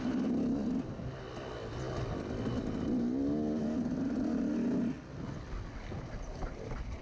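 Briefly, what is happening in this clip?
KTM EXC 200 two-stroke single-cylinder enduro engine revving hard in repeated bursts.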